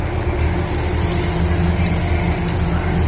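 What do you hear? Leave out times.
Cheese balls deep-frying in hot oil, a steady bubbling sizzle with faint small crackles, over a steady low hum.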